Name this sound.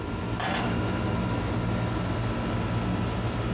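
oven fan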